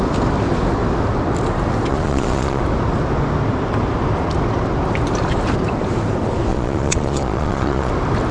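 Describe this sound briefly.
Steady rush of river water flowing out below a dam spillway, with a few faint clicks.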